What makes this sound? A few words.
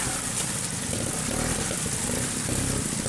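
motorcycle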